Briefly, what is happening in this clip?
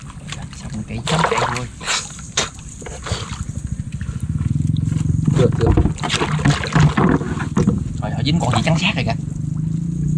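Water splashing and dripping as a gill net is hauled hand over hand into a wooden canoe, with irregular short splashes and knocks throughout.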